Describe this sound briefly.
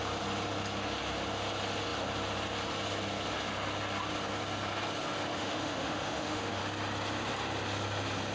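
Toro ProGrind 2000 tub grinder running under load: a steady low diesel drone beneath the constant noise of the tub grinding wood waste.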